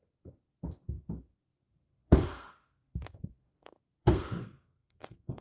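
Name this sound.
hand tools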